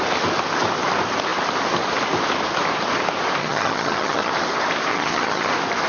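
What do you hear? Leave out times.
A large congregation applauding steadily: dense, sustained clapping from many hands.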